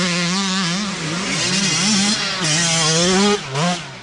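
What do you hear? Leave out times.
Dirt bike engines revving, their pitch rising and falling over and over with throttle and gear changes, at times two bikes heard at once.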